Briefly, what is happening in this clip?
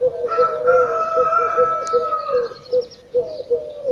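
Several birds singing together.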